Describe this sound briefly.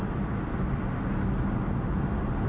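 Car cabin noise while driving at road speed: a steady low engine hum under tyre and road rumble.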